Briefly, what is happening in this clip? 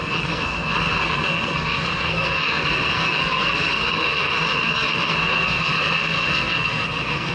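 Freight train of black tank cars rolling past, a steady rolling rumble of wheels on rail with a steady high tone riding over it. It is heard through a laptop's speaker.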